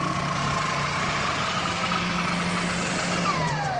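Turbocharged drag hatchback's engine running loud and steady at high revs, with a high whine over the exhaust note. Near the end the whine falls sharply in pitch as the car pulls past.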